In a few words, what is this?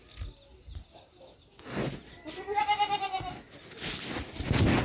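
goat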